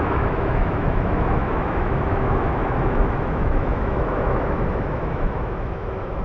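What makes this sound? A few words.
jet airliner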